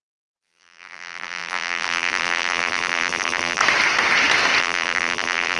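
Audience applause, many hands clapping, fading in from silence about a second in and then holding steady.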